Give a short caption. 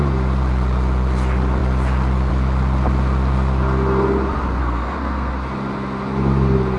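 Mazda MX-5's inline-four engine through its stock exhaust, pulling uphill with the revs rising and falling several times.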